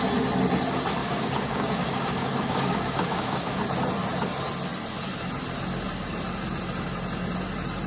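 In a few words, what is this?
bicycle engine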